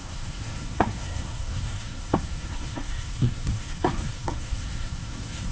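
Dry-erase marker tapping and scratching on a whiteboard as a word is written by hand: a string of short, sharp ticks at irregular intervals, over a low steady hum.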